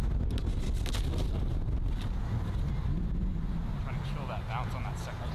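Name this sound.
football kick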